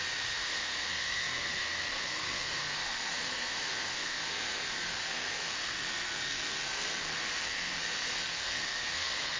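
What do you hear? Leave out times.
Big-block Chevrolet V8 of a dirt modified race car running at racing speed, heard from an onboard camera: loud and steady, with no breaks.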